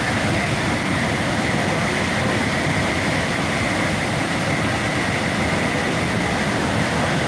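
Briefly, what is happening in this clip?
Steady rushing roar of Purwa Falls, a wide waterfall in heavy flow, heard close to its brink. The noise is dense, loud and even throughout, with no letup.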